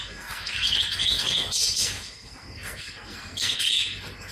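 Short, high-pitched chirping calls in three clusters: one at the start, a longer run through the first two seconds, and another near the end.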